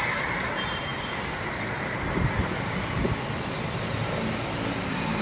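Steady road traffic on a multi-lane highway: cars, trucks and motorbikes passing in a continuous rush of tyre and engine noise. A heavier vehicle's low engine hum grows in about five seconds in.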